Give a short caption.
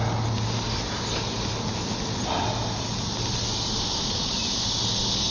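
Beef sizzling on a grate over oak charcoal.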